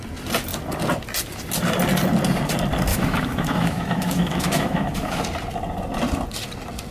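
Small electric motor of a kids' ride-on toy motorbike humming steadily for a few seconds, starting about one and a half seconds in and fading out past the middle, amid scattered light clicks and knocks.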